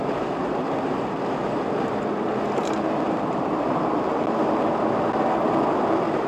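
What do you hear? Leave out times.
Car engine and tyre noise heard from inside the cabin while lapping a race track at speed, a steady running sound with the engine note shifting a little through the corners.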